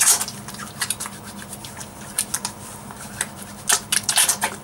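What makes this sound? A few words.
tap water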